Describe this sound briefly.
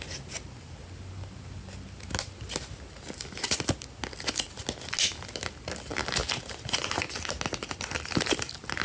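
Thin clear plastic blister tray crinkling and crackling as fingers pry and pull soft pink material out of its compartments.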